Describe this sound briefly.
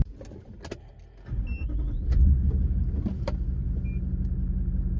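A Toyota LandCruiser 76 Series driving slowly over a rough dirt track, heard from inside the cab: a steady low engine drone with scattered knocks and rattles from the body and loose gear.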